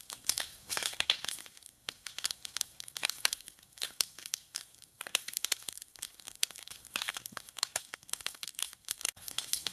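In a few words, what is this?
wind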